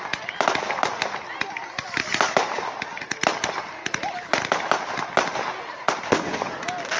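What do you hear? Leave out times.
Display fireworks going off: many sharp bangs and pops in quick, uneven succession.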